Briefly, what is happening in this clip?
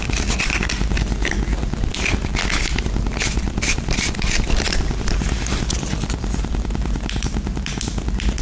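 Handling a metal flashlight: scattered sharp clicks, taps and light scraping as its parts are turned and fitted in the hands, with a few louder clicks.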